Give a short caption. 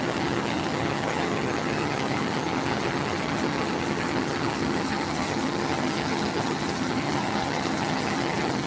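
Railway ballast-cleaning machine running steadily, its engine and conveyors working as dug-out soil and ballast stones pour off the conveyor.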